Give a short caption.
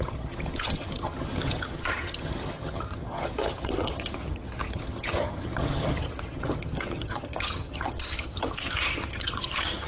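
Close-miked eating sounds: the shell of a large raw marinated shrimp cracking and crackling as it is pulled apart by hand, mixed with biting and chewing, in many small irregular crunches.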